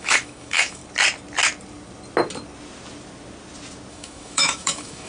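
Wooden pepper mill grinding: about five quick twists, each a short rasping crunch, about two and a half a second, then it stops. A single click follows a little after two seconds, and near the end come two short clacks of metal kitchen tongs.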